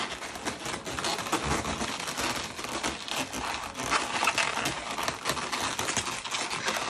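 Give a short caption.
Inflated chrome latex 260Q twisting balloons rubbing and crackling against each other as hands twist and tuck them into the leaf. The crackling is dense and continuous.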